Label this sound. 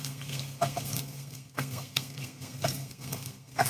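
frying food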